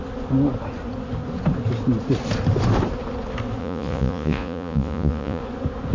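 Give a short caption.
A swarm of honeybees buzzing in a steady hum around a box that it has just been shaken into. A few sharp knocks come through the buzzing.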